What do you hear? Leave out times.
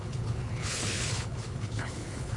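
A rag rubbing along the top mating surface of a lathe's headstock gearbox, cleaning it for sealant.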